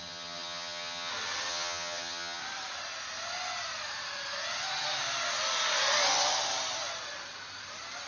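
Remote-control quadcopter's four electric motors and propellers whining, the pitch wavering up and down as the motors change speed to steer it. It gets louder toward the middle as the quadcopter passes close overhead, then falls back.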